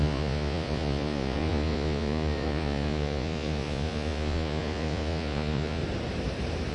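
Steady outdoor noise: wind rushing across a phone microphone over a constant low rumble of road traffic.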